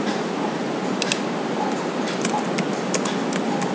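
Computer keyboard typing: scattered key clicks in small clusters over a steady low hiss.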